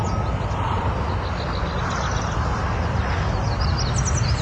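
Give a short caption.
Several songbirds singing.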